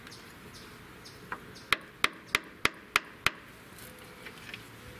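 A hand tool tapping sharply on a boat's transducer mounting bracket, six quick hard taps about three a second after one lighter tap, nudging the bracket to bring it level.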